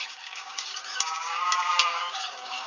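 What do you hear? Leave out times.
Screwdriver working a screw loose on a motorcycle engine's centrifugal oil filter cover: a few light metallic clicks.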